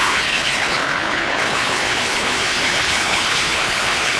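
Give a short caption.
Several motocross bikes racing on the course, their engines revving up and falling back as they pass through the turns.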